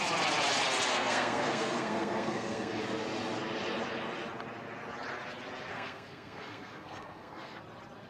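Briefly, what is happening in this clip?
JetCat P-220RXi turbine of a large scale model Fiat G.91 jet in flight, giving a steady jet whine and rush.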